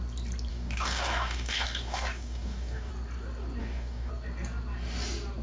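Bath water sloshing in a tub in a few short swishes about half a second in, and once more faintly near the end, over a low steady hum.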